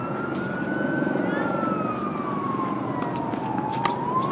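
Emergency vehicle siren wailing in slow sweeps, rising and falling over about four seconds, over a steady background rumble.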